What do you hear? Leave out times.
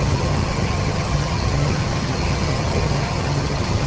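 Boat engine running steadily as a low, even drone, over a hiss of water washing past the hull.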